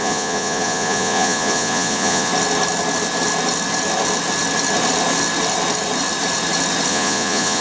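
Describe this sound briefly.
KitchenAid tilt-head stand mixer running at speed.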